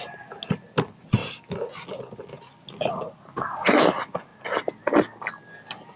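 Close-up eating sounds: wet smacking and chewing clicks, with a noisy slurp of instant ramen noodles from the hand about four seconds in, the loudest sound, followed by a sharp smack.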